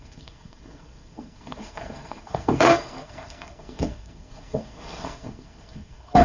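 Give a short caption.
Eating cornstarch straight from a paper bag: the bag crinkles as it is tipped up to the mouth, in a few short, loud bursts.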